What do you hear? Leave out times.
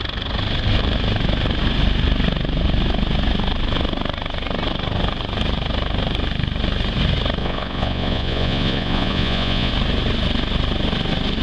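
HH-65 Dolphin twin-turbine helicopter hovering low as it comes in to land. The rotor and turbine noise runs steadily, with a high whine above it.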